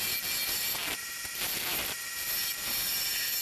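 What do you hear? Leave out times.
A hand turning tool cutting a softwood blank spinning on a wood lathe: a hissing scrape of shavings coming off in repeated passes with short breaks between them, over a faint steady whine of the lathe.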